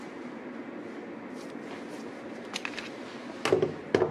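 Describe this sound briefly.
Handling noise from a pistol and its hard case: a steady room hiss with faint scattered clicks.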